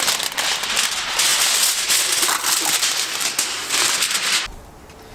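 Aluminium foil crinkling and crackling as a smoked turkey is wrapped in it, stopping abruptly near the end.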